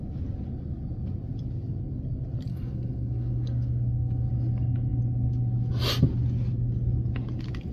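Steady low hum, with a brief rustle about five and a half seconds in.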